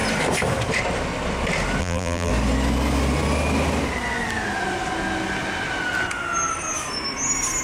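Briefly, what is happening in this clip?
Automated side-loader garbage truck working: the engine rumbles and revs up and down to drive the hydraulic arm as it grabs, lifts and dumps a wheeled cart, with knocks and clanks of cart and arm.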